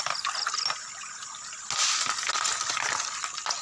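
Handling noise close to the microphone: irregular sharp clicks and scraping as a rock is held and turned in the hand, with a louder rustling stretch starting about two seconds in.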